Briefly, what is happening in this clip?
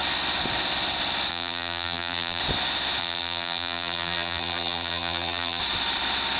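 Massey Ferguson 165 tractor engine running while its hydraulics raise a loaded tipping trailer.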